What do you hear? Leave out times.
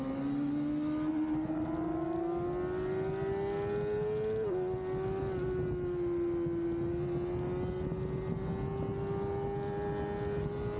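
Suzuki GSX-R600 inline-four sportbike engine at racing speed on track, its pitch rising and falling through the corners.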